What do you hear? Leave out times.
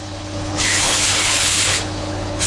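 Repeated rough rubbing and scraping of metal over a steady low hum.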